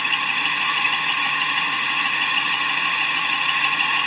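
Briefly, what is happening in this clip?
Steady drone of an idling patrol car and electrical hum picked up by a dash-camera microphone, with a fast, even pulsing high tone over it.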